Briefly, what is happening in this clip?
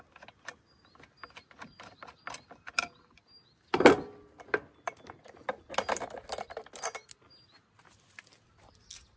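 Metal clicks, clinks and knocks as a Stihl MS 261 C chainsaw is taken apart by hand: the bar nuts are undone with the combination wrench, the side cover comes off and the chain is worked off the guide bar.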